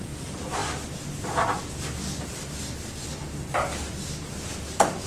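Whiteboard eraser rubbing across a whiteboard in repeated wiping strokes, with a single sharp knock about five seconds in.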